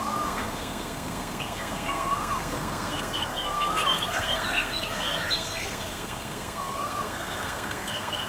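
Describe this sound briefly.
Several small wild birds calling in trees, faint: quick high chirps and trills throughout.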